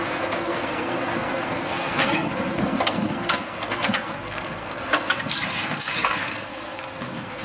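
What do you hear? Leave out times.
A truck-mounted well-drilling rig running steadily while a new section of drill stem is added, with repeated sharp metal clanks and knocks from the pipe and rig fittings through the running noise.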